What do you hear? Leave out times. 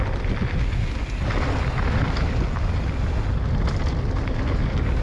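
Loud, steady wind buffeting the camera microphone on a fast mountain-bike descent, a deep rumble with frequent short knocks and rattles from the bike on the rough trail.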